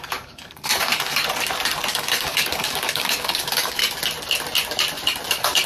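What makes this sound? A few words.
shaker bottle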